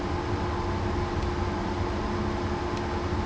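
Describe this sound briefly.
Steady ventilation hum of an indoor shooting range: a constant drone with a low rumble and one held tone.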